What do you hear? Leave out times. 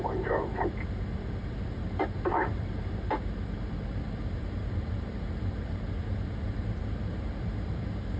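Steady low rumble of an idling vehicle engine.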